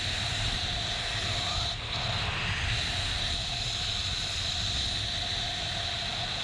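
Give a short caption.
Loud, steady rush of wind over a helmet-mounted camera's microphone during a fast parachute canopy flight.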